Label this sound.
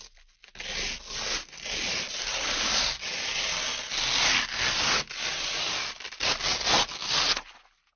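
velcro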